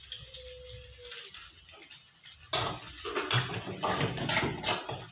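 Chopped onions and chilies sizzling in hot oil in a wok. From about three seconds in, a metal spatula stirring them, scraping and clattering against the wok over the sizzle.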